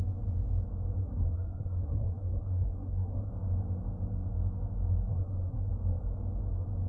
Coler Mountain Bike Preserve South Gateway Pavilion, Bentonville, Arkansas, USA - South Gate Pavilion Support
Geophone recording from metal support of South Gateway Pavilion at Coler Mountain Bike Preserve.
Benton County, Arkansas, United States, 8 October 2021